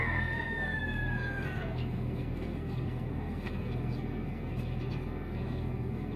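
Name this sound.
rooster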